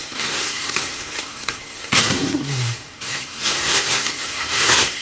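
Plastic wrapping crinkling and rustling as a handbag is pulled out of its plastic bag, with louder crackles about two and five seconds in.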